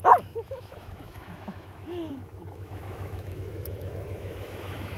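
A dog barks once just after the start, ending a quick run of barks. After that there is a steady wash of wind and small waves lapping on the beach.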